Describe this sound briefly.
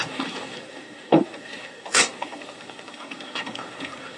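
HO-scale model train rolling slowly on its track: a faint steady motor hum with scattered small clicks and ticks.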